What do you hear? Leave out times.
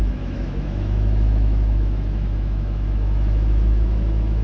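Dennis Dart SLF single-deck bus engine heard from inside the rear of the saloon, running under way.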